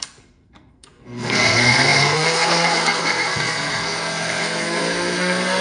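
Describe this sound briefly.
Small countertop blender grinding roasted peanuts into a fine powder.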